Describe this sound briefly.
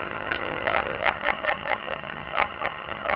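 BMW E46 M3's S54 straight-six heard through a dashcam microphone in the cabin, accelerating hard.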